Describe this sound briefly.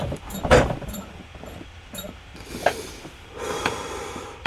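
A man's stifled laughter.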